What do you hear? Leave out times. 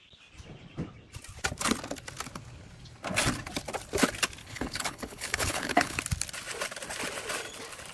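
Protective plastic film being peeled off a stainless steel sink, crackling and rustling with many small sharp crackles.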